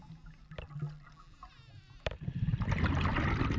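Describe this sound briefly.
Scuba diver breathing through a regulator underwater.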